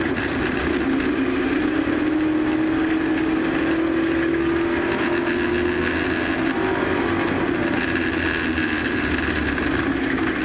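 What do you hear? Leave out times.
Race truck engine running at racing speed.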